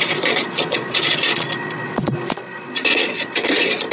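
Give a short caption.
Wire-feed welder tack-welding 3/16-inch cold-rolled steel rod: about three short bursts of arc crackle in the first two-thirds, with a couple of sharp clicks between them.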